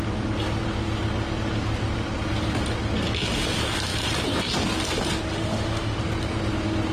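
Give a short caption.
Steady engine drone of a scrap-yard material handler working its grapple.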